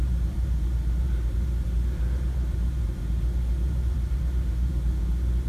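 Steady low hum of background room noise, with no distinct sounds.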